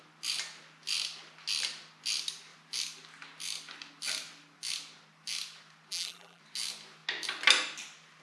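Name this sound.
ratchet wrench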